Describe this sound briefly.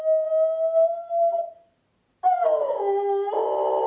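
Labradoodle howling alone.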